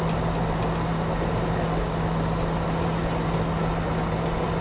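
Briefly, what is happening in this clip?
Recovery truck running steadily with its winch at slow speed, hauling a submerged vehicle up a boat ramp.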